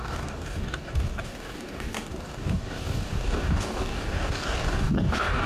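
Mountain bike ridden along a dirt trail: a steady low rumble of tyres and wind on the microphone, with scattered clicks and rattles from the bike. Near the end a thin high whine comes in.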